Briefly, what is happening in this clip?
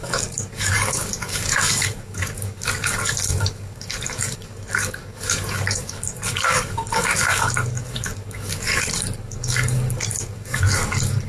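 Hand squeezing and mixing raw chicken in a thick yogurt and spice marinade in a steel bowl: faint, irregular wet squelches and small clicks.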